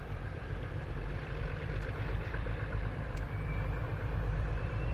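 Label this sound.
diesel locomotive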